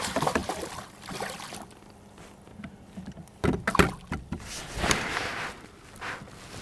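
Handling noise from unhooking a fish in a landing net inside a kayak: irregular knocks, rattles and rustles, loudest about three and a half to four and a half seconds in.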